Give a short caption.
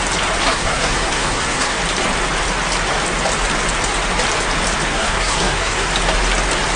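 Steady rain falling, with many sharp drop ticks scattered through it.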